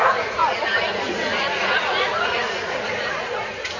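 Indistinct background chatter of several people talking at once.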